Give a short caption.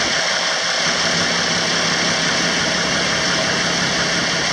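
Six-cylinder diesel engine of a 1982 International S1954 bucket truck idling steadily.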